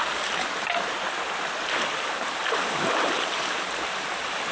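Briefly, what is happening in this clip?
Shallow stream water flowing, with a few small splashes in the first part.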